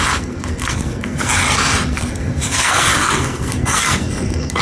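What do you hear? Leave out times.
Hands pressing Shake 'n Bake crumb coating onto chicken drumsticks and scraping loose crumbs across a metal baking sheet: a run of short, gritty scrapes and rustles with the odd tap on the pan.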